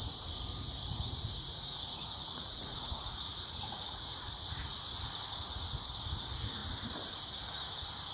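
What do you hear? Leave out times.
A steady, unbroken high-pitched insect chorus.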